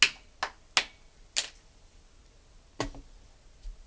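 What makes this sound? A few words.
foil wrapper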